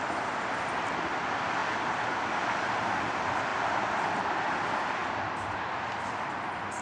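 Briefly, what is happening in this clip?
A steady, even rushing noise with no distinct events, like continuous background roar or hiss.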